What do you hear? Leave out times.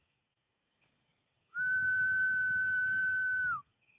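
A man whistling.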